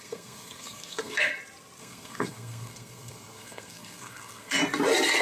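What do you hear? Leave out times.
A few light clicks as raw mutton pieces are handled over the pot.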